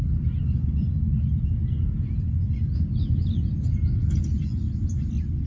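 Outdoor ambience: birds chirping over a steady low rumble. The chirps come more often from about two seconds in.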